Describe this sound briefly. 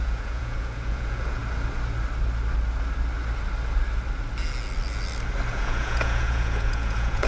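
Fishing boat's engine running at a steady, even pace while the boat is under way, with the rushing wash of the wake behind it.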